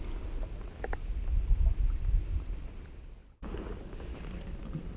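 A bird repeating a short high call about once a second over a low rumbling background, with two light clicks in the first second. About three and a half seconds in the sound drops out and a different outdoor background follows.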